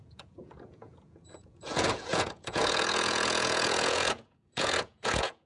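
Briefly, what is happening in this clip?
DeWalt cordless impact driver hammering a long gutter screw through the gutter's sleeve into the eave, in place of an old gutter spike.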